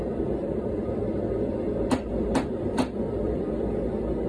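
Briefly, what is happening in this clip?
Gas forge burner running with a steady rushing noise throughout.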